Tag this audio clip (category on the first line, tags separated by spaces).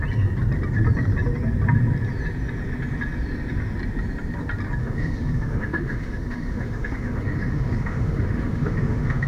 Soundscapes > Nature
data-to-sound natural-soundscape nature artistic-intervention sound-installation soundscape field-recording alice-holt-forest raspberry-pi weather-data Dendrophone phenological-recording modified-soundscape